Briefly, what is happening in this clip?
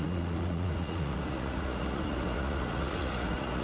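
Jet airliners taxiing on idle thrust: a steady engine rumble with a thin high whine on top.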